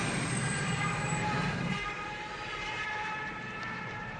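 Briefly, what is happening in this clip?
Film soundtrack of a small jet aircraft in flight.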